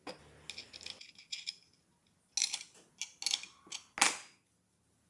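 Small metal clicks and taps of a wrench working a nut and washer on a bolt through a wooden bar and plywood strip, with the wooden pieces knocking as they are handled. A denser run of clicks comes about two and a half seconds in, and one sharper knock about four seconds in.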